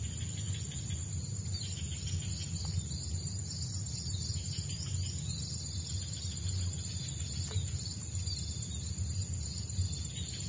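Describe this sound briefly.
Steady high-pitched trilling of insects, a cricket-like chorus, over a low even background rumble.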